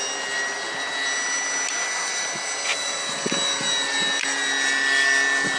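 Electric motor and propeller of a ParkZone Focke-Wulf RC warbird, a high whine that drifts slightly in pitch as it flies. Two sharp clicks stand out, one near one and a half seconds in and one near four seconds in.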